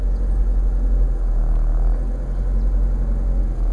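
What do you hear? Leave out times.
A car's engine and road rumble heard from inside the cabin while driving, a steady deep rumble that swells and eases a little.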